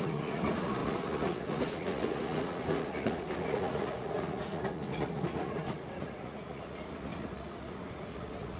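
Streetcar passing close on street rails, its steel wheels clicking and rattling over the track; the sound dies down about five and a half seconds in.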